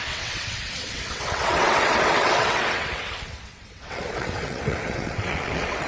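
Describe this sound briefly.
Small sea waves breaking and washing up a sand-and-pebble beach, the foam hissing.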